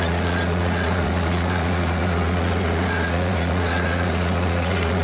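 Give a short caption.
Farm tractor engine running steadily under load, pulling a tillage implement through the soil, with a constant low drone and a steady whine.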